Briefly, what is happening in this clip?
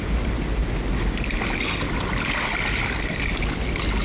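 Sea kayak being paddled through choppy water: paddle blades dipping and splashing and water slapping against the hull, over a steady low rumble, with a couple of sharp knocks.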